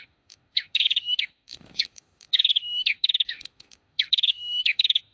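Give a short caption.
Prenjak bird-lure recording.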